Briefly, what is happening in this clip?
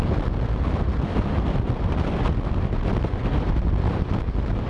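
Strong wind buffeting on the microphone of a camera on a vehicle moving at highway speed, over steady road and tyre noise, with a few faint knocks from the road.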